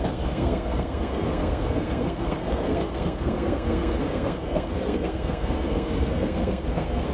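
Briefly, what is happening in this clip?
Hankyu 9300 series electric train pulling out and accelerating past.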